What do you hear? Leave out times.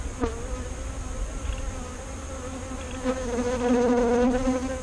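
Honeybees flying close past the microphone.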